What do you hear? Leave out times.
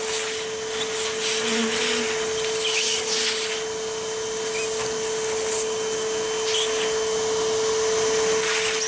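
Bee vacuum motor running with a steady whine as honeybees are sucked off a piece of comb through the hose, with short rushes of air at the nozzle.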